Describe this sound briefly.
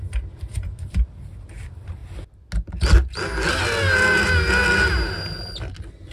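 Aluminium parts clicking and knocking as they are handled and fitted together.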